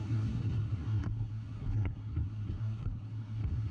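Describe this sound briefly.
Outboard engines of a Mako 261 center-console boat running steadily at speed, a constant low drone. Frequent short knocks as the hull slaps through the chop, over a rush of wind and spray.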